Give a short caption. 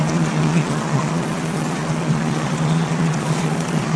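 Steady outdoor background noise: an even low hum with a faint hiss over it, unchanging throughout.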